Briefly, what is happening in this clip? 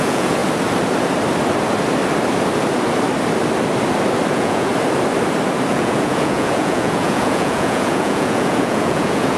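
A river in flood rushing over rapids: fast, churning whitewater making a loud, steady rushing noise with no let-up.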